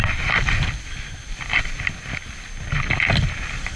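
Skis swishing and scraping over snow during turns, in irregular short strokes, with a sharp knock just after the start and a louder swish about two and a half seconds in.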